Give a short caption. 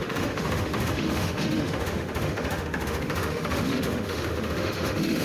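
Powertrac Euro 50 tractor's three-cylinder diesel engine running steadily as it tows a loaded farm trolley, with a fast even diesel clatter.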